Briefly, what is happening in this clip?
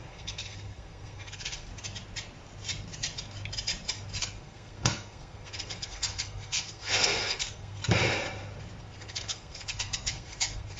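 Kitchen knife blade scraping and shaving the skin off a raw sweet potato held in the hand: quick, irregular scraping strokes in clusters, over a faint low hum.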